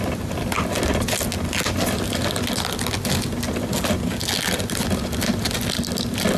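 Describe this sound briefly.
Plastic shrink-wrap on a new DVD case crinkling and tearing as it is picked at and peeled off.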